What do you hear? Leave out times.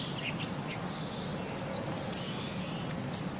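Small birds chirping: short high chirps scattered throughout.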